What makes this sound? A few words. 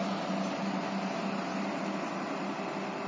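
bus engine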